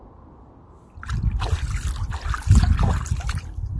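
Lake water splashing and trickling close to the microphone, starting about a second in, irregular, with a low rumble underneath.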